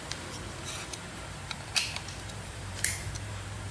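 Scattered small sharp clicks and taps of hands handling and fitting parts around the carburetor of a bare Tanaka 27cc two-stroke brush-cutter engine, over a low steady hum.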